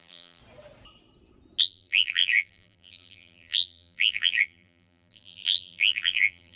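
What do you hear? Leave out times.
Red-whiskered bulbul singing.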